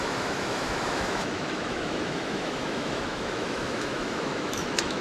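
Mountain creek water rushing steadily over rocks, a continuous even hiss, with one short knock just at the start.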